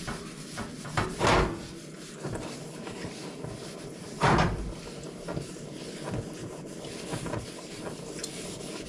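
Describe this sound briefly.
Cast-iron stovetop griddle clunking on the gas stove's grate as it is rubbed down with an oiled paper towel.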